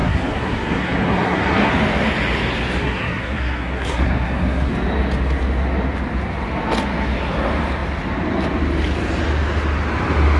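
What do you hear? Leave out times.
Steady outdoor background noise with a strong low rumble, typical of road traffic going by.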